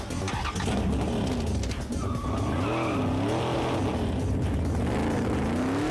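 Supercharged V8 of a 1970 Dodge Charger revving up and down repeatedly as the car pulls away, with tyres squealing.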